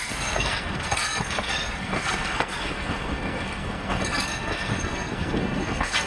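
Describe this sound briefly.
Pakistan Railways Millat Express passenger coach rolling along a station platform, heard from the coach's window: steady wheel-on-rail running noise with rattling and clicks of the wheels over the rail joints.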